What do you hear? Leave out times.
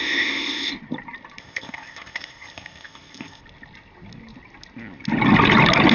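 Diver breathing underwater through a regulator.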